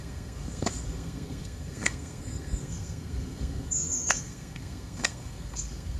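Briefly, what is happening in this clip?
Straight knife slicing sycamore in a chest-lever grip, shaping the back of a spoon.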